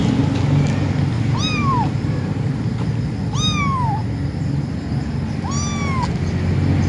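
A kitten meowing: three high-pitched meows about two seconds apart, each rising and then falling in pitch, with a fourth starting right at the end.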